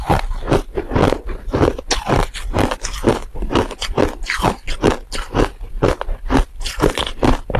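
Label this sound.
ice chewing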